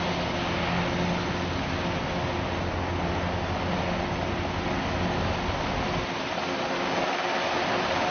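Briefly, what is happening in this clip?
Eurocopter AS332 Super Puma's twin turbine engines and four-bladed main rotor running steadily as the helicopter sits on the pad and lifts into a low hover.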